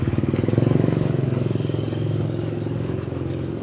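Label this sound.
engine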